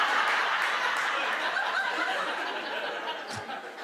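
Audience laughter from a crowd, slowly dying down.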